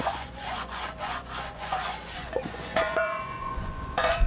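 A handful of grass and leaves scraped around the inside of a metal frying pan in quick repeated strokes, a dry rubbing scour. About three seconds in the pan clinks and rings briefly, and rings once more near the end.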